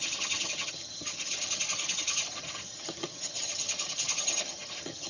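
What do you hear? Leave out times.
Pen on paper: faint scratching strokes in uneven stretches as a row of a savings challenge sheet is filled in.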